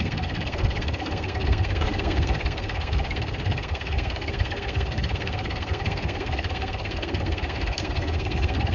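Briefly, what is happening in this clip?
Tractor engine idling steadily.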